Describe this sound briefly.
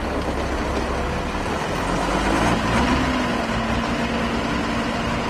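Diesel engine of a 6x6 Mercedes-Benz trial truck running steadily under load over rough ground.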